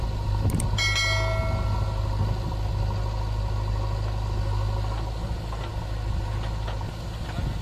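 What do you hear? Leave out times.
Diesel engines of a JCB backhoe loader and an Ashok Leyland tipper lorry running steadily with a low hum.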